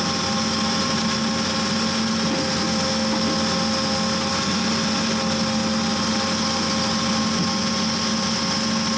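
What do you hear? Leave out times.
Horizontal directional drill rig running steadily: an unchanging engine and hydraulic drone with a few constant whining tones.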